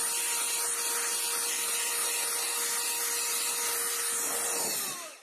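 Blow duster blowing a steady jet of air over a laptop's bottom cover: a loud hiss with a steady whine beneath it. A little after four and a half seconds in it stops, the whine falling in pitch as the motor winds down.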